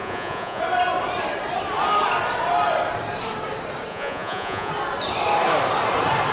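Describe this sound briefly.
Live basketball game sound in an arena: a ball being dribbled on the hardwood court over the steady noise of the crowd.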